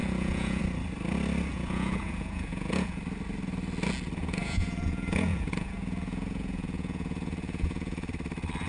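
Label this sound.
dirt bike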